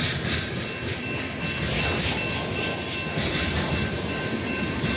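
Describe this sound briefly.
BNSF covered hopper cars of a grain train rolling past at a level crossing: a steady rumble with the wheels clattering over rail joints.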